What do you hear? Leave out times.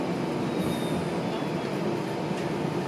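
Steady running noise inside a moving TTC Flexity Outlook streetcar: steel wheels rolling on the rails, with the car's motors and the body rattling along.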